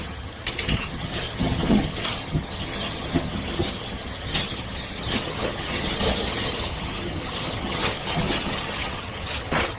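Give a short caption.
Fairly faint rustling and crinkling of plastic parcel packaging being handled, as irregular crackles with a few sharper clicks.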